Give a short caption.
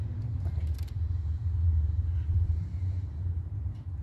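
Small metal parts clicking and clinking as the fuel-tank fittings of a motorcycle are handled and fitted, a dozen or so separate clicks.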